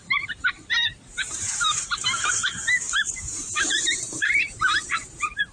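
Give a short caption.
Coyote yips and short howls: a fast, dense string of high, sliding calls, many overlapping.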